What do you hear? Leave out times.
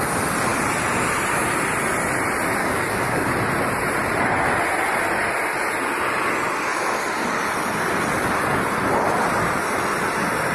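CNC oxy-fuel cutting torch cutting through steel plate.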